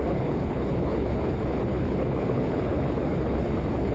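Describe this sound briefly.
Open-cockpit Waco biplane in flight: engine and propeller running steadily, mixed with wind rushing over the outside-mounted microphone.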